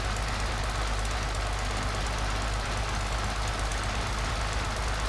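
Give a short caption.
Rolls-Royce Merlin XX V12 aero engine running steadily on a test stand, its propeller turning, with no change in speed.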